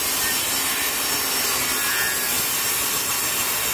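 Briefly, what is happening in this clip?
Portable table saw with a 60-tooth blade starting up suddenly and running with a steady high whine.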